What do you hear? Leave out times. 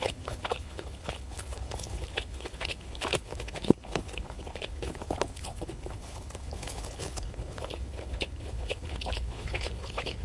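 Close-miked eating: chewing and biting rice with omelette and sambal matah eaten by hand, with irregular crunches and wet mouth clicks throughout.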